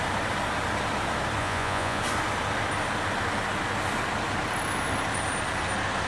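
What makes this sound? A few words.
fire truck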